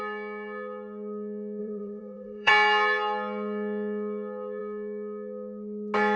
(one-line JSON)
{"title": "Chastre, Belgique - Chastre bell", "date": "2011-03-13 15:10:00", "description": "The bell of Chastre ringed manually. It's a very old and very poor bell.", "latitude": "50.61", "longitude": "4.64", "timezone": "Europe/Brussels"}